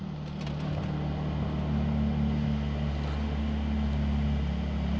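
Mercedes-AMG C43's 3.0-litre twin-turbo V6 idling steadily at about 1,000 rpm just after starting up, with a few light clicks about half a second in.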